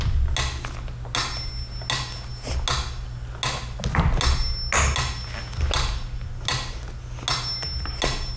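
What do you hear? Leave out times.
Steady, clock-like ticking in the performance's sound score.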